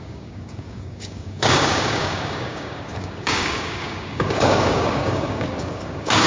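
Badminton rackets striking a shuttlecock four times in a rally, each sharp crack echoing through a large hall.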